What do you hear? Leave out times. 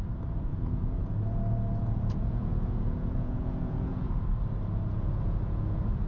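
Inside the cabin of a 2023 Citroën C5 Aircross cruising at about 100 km/h: a steady low rumble of tyre, road and wind noise with a faint drone from its 1.2-litre three-cylinder petrol engine.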